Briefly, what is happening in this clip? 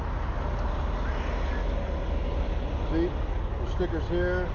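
Steady low rumble of idling diesel semi-trucks.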